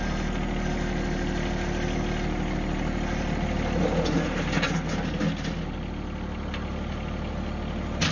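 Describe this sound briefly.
Compact farm tractor's engine running steadily while pushing a vehicle with its front loader.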